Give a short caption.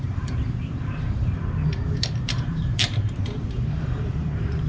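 Scattered light clicks and clinks from a metal motorcycle side stand being handled.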